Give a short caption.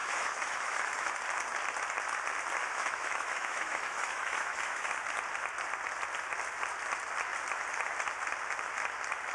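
Audience applauding, breaking out all at once and keeping up steadily.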